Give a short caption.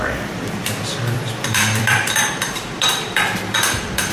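A spoon clinking and scraping against a bowl as minced vegetable is emptied from a white bowl into a wooden mixing bowl of ground meat.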